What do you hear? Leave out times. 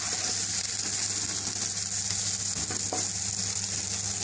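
Chopped vegetables sizzling in hot oil in a wok, with a steady frying hiss, while a metal spoon stirs them and scrapes and clinks against the pan now and then.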